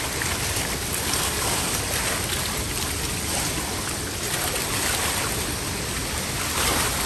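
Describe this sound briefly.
River waterfall: water rushing steadily over the falls, a constant even rush with a deep low rumble underneath.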